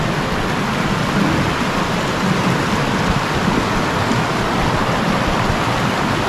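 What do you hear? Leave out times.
Shallow mountain stream rushing over stones and gravel, a steady hiss of running water.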